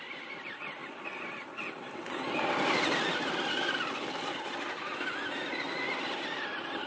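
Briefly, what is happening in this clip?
Traxxas Bigfoot RC monster truck driving.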